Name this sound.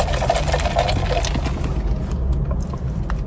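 paper wrapper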